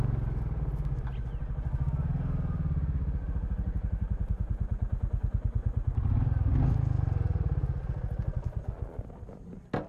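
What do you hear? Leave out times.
Royal Enfield Meteor 350's 349 cc single-cylinder engine running through its stock exhaust while riding, its note rising and falling with the throttle.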